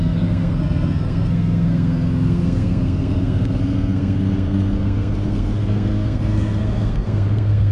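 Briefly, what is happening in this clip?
Triumph Street Triple 675's inline three-cylinder engine, fitted with an Arrow exhaust, pulling away and riding on, its pitch rising and falling again and again as it accelerates and shifts gears.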